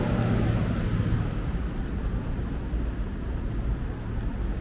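City street traffic: a low, steady engine rumble from vehicles close by, loudest in the first second and a half, then easing.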